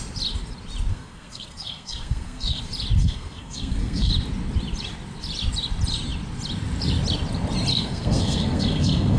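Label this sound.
bird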